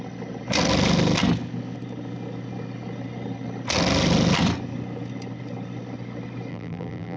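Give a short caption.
Brother industrial sewing machine: its motor hums steadily between stitching.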